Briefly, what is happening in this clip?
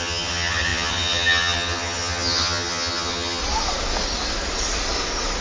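Kayak paddle strokes and water lapping against the hull over a steady background hiss.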